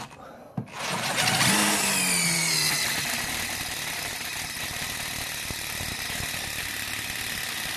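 DeWalt DCF887 impact driver spinning a quarter-inch hex-shank drill bit through 304 stainless steel. It spins up with a rising whine about a second in, then drills steadily for about nine seconds before stopping. At this high speed the bit is getting hot in the stainless.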